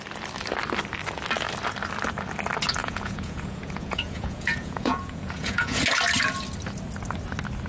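Live fish, a carp and an armoured sailfin catfish, thrashing in the water of a metal pot: irregular splashes with sharp clinks against the pot's sides, the loudest a little past the middle and again near the end.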